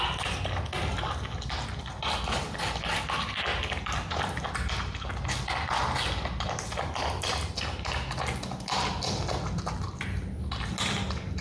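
Himalayan marmot biting and chewing a wedge of watermelon: irregular crunching bites and smacking, many small sharp clicks in no steady rhythm.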